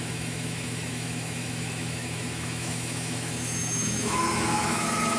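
CNC vertical milling machine running with its coolant nozzles spraying at the spindle: a steady hiss over the machine's hum. The hiss grows louder near the end, and a brief whine comes in about four seconds in.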